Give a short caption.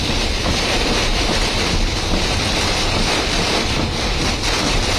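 Torrential rain and strong storm winds, with the wind buffeting the microphone in a heavy, steady roar of rain and gusts.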